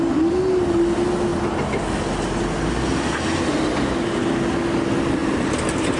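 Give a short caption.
A c2c Class 357 electric train running on the rails as it moves off past the crossing, the rail noise now mixed with road traffic.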